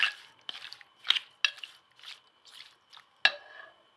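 A spatula stirring and scraping raw chicken pieces with spices around a stainless steel bowl, in a run of short strokes. About three and a half seconds in, a sharp knock against the bowl leaves it ringing briefly.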